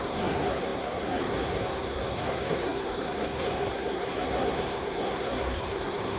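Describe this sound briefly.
Bench belt sander running steadily, a dyed tagua nut piece held against its sanding belt so that part of the dye is sanded off to give the mottled Tairona finish.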